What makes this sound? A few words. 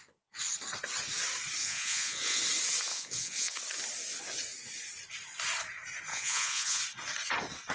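rubbing noise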